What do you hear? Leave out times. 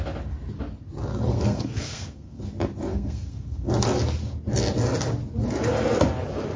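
Electric sewing machine stitching broderie anglaise trim onto a fabric border, running in uneven stretches with clicks and cloth handling between runs.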